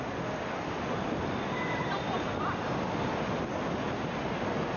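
Wind buffeting the microphone, a steady rough rush that swells slightly about a second in, with a couple of faint short high squeaks near the middle.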